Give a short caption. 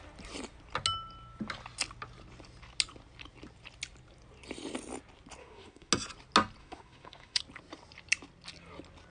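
Eating noodle soup: a metal spoon clicks again and again against the ceramic plate and bowl.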